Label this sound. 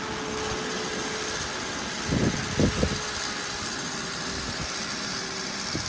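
power tool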